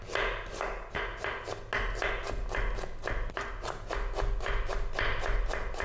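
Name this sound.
knife chopping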